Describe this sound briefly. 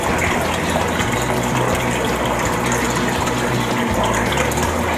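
Touch tank's water pump running steadily with water flowing, an even whir over a low hum.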